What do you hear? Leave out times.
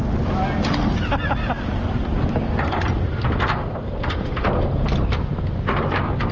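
A trawler's engine and deck machinery drone steadily while chain and steel rigging clank and knock as the trawl gear runs out over the stern, with the wake churning and wind buffeting the microphone.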